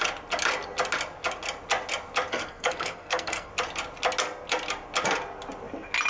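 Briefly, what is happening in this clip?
Hydraulic shop press being pumped.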